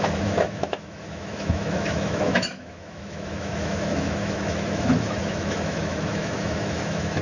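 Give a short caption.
Food sizzling in hot fat, with sharp clinks of metal tongs against pans and a steady low hum.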